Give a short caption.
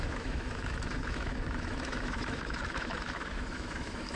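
Mountain bike riding fast down a dry dirt and gravel trail: tyres rolling over loose gravel and hardpack, with knocks and rattles from the bike over bumps, and wind rumbling on the on-board camera's microphone. The tyre noise swells and fades through the turns.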